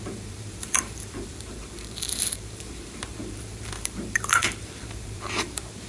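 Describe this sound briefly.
Small plastic makeup items being handled and set into a glass bowl.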